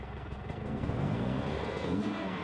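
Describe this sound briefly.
Husqvarna TE 300 fuel-injected two-stroke single-cylinder enduro engine, just started, idling with a rapid even beat.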